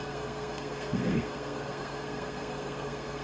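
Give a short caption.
Steady hum of an electric blower running on the workbench.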